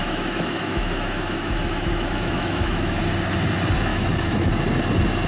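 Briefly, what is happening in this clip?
A Komatsu D85E crawler bulldozer's diesel engine running steadily under load as it pushes dirt.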